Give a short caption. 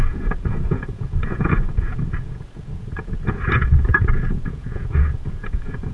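Wind buffeting the camera's microphone.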